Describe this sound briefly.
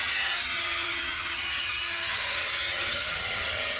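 Chickens and roosters calling over one another in a loud, dense chorus of crowing and clucking.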